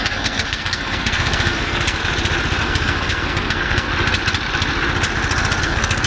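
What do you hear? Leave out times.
Core drilling rig running steadily under power while boring, its engine note loud and continuous.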